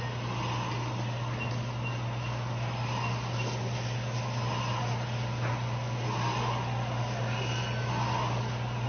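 A steady low mechanical hum under faint background noise.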